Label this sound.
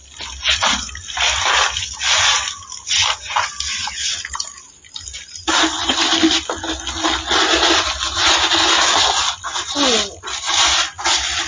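pouring water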